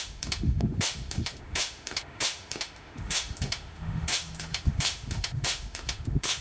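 Gunshots: many sharp cracks in quick, irregular succession, about three or four a second, from rifle fire on a shooting range.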